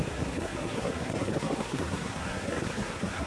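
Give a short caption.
Small tracked excavator's diesel engine running hard under load while it claws itself through deep mud with its bucket and tracks, the engine note swelling and easing.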